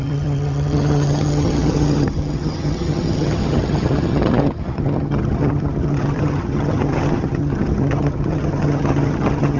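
Sport motorcycle engine running under way, heard through heavy wind rush on the microphone. Its pitch climbs slowly over the first few seconds, dips briefly just before five seconds in, then holds steady.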